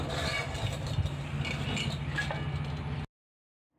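A steady low mechanical hum, like a motor running, with scattered light clinks and clicks over it, cut off abruptly into silence near the end.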